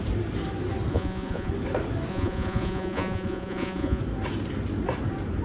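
A broom sweeping dust across a tile floor in repeated short strokes, with two light knocks, about two seconds in and near the end, over a low steady background rumble.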